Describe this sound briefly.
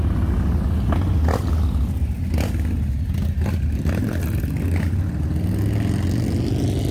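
A group of motorcycles riding past, their engines making a loud, deep rumble with some revving.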